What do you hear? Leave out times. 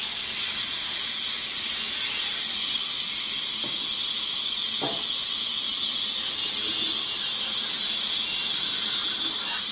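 Large vertical band saw running, its blade sawing through logs with a steady, high-pitched hiss.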